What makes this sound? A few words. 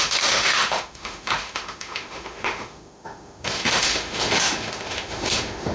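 handling noise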